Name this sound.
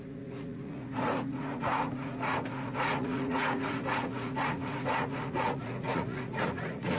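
hand saw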